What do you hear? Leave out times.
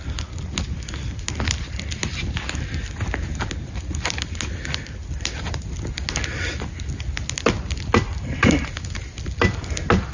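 Hatchet blows on a green wooden stake.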